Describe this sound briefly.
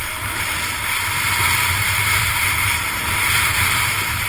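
Kiteboard riding fast over choppy water: water hissing and slapping under the board, with wind rumbling on the microphone.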